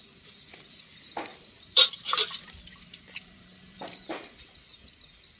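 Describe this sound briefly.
A goat being milked by hand into a steel pot: faint squirts of milk with a few sharp clinks from bangles on the milker's wrists and the metal pot, some bright clinks scattered through.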